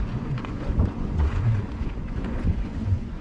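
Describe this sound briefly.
Mountain bike being ridden over a dirt forest trail: knobbly tyres rolling and crunching on dirt, with the chain and frame clattering over bumps and wind buffeting the microphone.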